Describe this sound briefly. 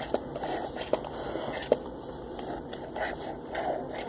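Close scraping and rustling handling noise with a few sharp clicks, from hands working right at the microphone over a bowl of slime.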